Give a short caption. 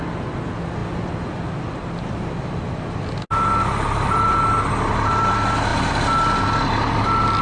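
Steady street traffic hum.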